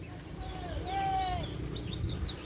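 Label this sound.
bird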